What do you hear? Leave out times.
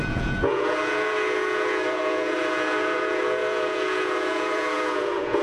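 Steam whistle of a K-28 2-8-2 narrow-gauge steam locomotive blowing a long chime chord for most of the first two-thirds.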